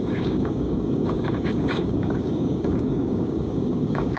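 Steady low roar of a gas canister camping stove burning under a pot of simmering rice, with faint light ticks and a few sharper knocks near the end from a knife cutting raw chicken on a plastic cutting board.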